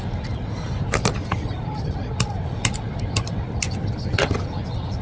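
Sharp hard-plastic clicks and snaps, about eight, spread irregularly and the loudest near the end, from a black plastic car door trim part being handled and pried apart by hand.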